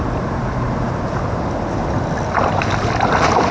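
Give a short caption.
Small ripples lapping at the pond's edge right at the microphone, a steady low wash of water.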